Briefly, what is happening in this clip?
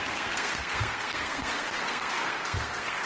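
Audience applauding: many hands clapping in a steady spatter, with a few low thumps mixed in.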